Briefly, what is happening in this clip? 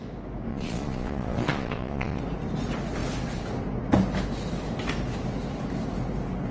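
A few light knocks and clicks over faint room noise.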